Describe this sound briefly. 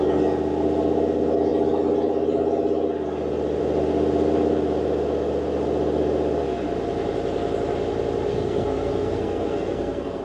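Humvee's 6.2 L LS3 V8 with a hot cam, heard from inside the cab while driving.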